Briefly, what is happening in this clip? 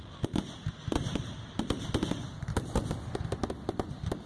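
Aerial fireworks shells bursting in quick succession.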